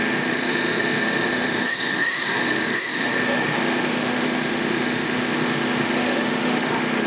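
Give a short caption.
A steady mechanical buzzing drone that runs unchanged throughout, with indistinct voices in the background.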